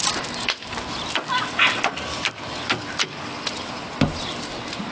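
Children's feet and hands knocking on the perforated metal steps and deck of a playground climbing structure, a string of sharp knocks at irregular intervals for about four seconds.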